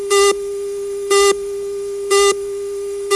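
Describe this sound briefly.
Videotape countdown leader.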